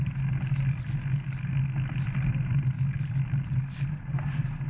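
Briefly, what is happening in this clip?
Steady low rumble of a mountain bike riding over a tarmac towpath, picked up by a camera strapped to the rider's chest, with frequent small clicks and rattles.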